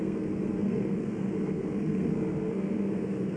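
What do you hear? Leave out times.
Airliner engines at takeoff power heard inside the cabin during the takeoff roll: a loud, steady drone that doesn't let up.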